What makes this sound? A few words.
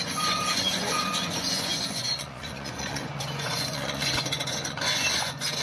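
bulldozer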